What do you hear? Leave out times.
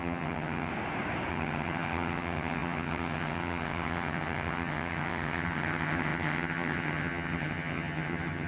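Ocean surf breaking and washing up a sandy beach, with wind buffeting the microphone as a low rumble.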